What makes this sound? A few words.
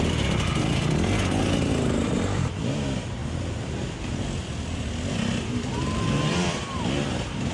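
dirt bike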